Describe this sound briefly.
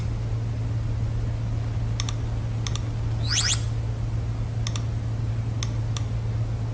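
Laptop keyboard keystrokes: a handful of separate sharp clicks over a steady low hum.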